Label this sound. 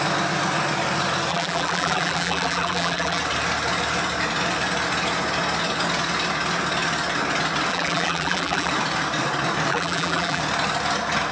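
motorcycle engine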